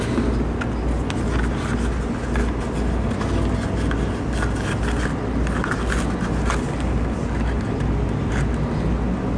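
Waxed thread being pulled through the stitching holes of a leather holster during hand saddle stitching: light scraping and rustling, with scattered small ticks from the needles and leather being handled, over a steady low hum.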